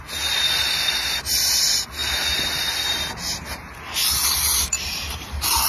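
A person slurping instant noodles into the mouth, several long sucking slurps in a row with short breaks between them.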